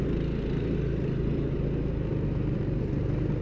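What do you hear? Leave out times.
Small single-cylinder mini bike and quad engines running steadily under way, with wind rumbling on the microphone.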